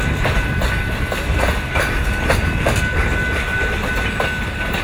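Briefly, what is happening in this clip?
Freight train cars rolling past at track side: a steady low rumble with the clickety-clack of steel wheels over rail joints, and a faint steady whine above it.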